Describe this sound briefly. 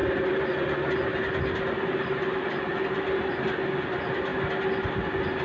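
A Nili buffalo being hand-milked: milk squirting in streams into a steel pot, a steady hissing patter with a few steady ringing tones.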